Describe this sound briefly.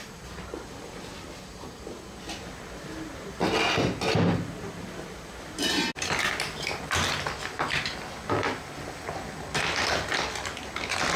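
Dishes, pots and utensils knocking and scraping in irregular bursts, with quieter gaps between them.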